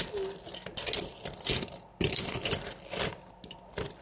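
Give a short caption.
Glass marbles clicking and clattering against one another as a guinea pig steps and shifts its weight on them.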